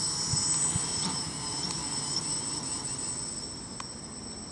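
Baby Widow Maker quadcopter's 1400 kV brushless motors and propellers whining at low throttle on the ground just after landing: a steady high whine that slowly fades.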